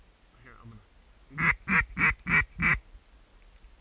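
Mallard-style duck call blown in a quick series of five loud quacks, each dropping in pitch, about three to the second. A fainter call comes just before it.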